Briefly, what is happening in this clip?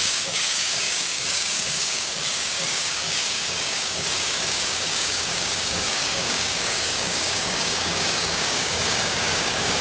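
Steam locomotive C57 180 hissing loudly as it lets off steam while moving slowly past, with faint regular pulses in the hiss.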